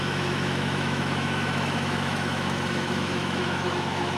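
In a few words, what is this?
tractor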